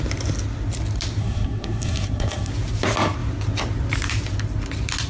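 Hands handling paper and cardstock craft pieces on a wooden tabletop: soft rustling with scattered small clicks and taps, the loudest a sharp click just under three seconds in.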